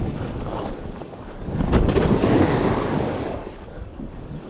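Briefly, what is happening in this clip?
Skis scraping over packed snow through a run of turns, with wind buffeting the microphone.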